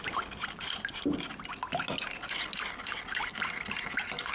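A stainless-steel measuring spoon stirring a thin soy-sauce marinade in a glass bowl, clinking against the glass again and again.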